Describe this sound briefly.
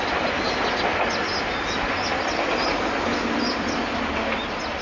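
Steam train of the Moka Railway heard faintly from a distance, a steady low rumble of running.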